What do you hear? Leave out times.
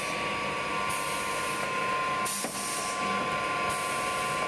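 Automated aluminium punching and cutting machine running through its cycle: a steady high-pitched motor whine.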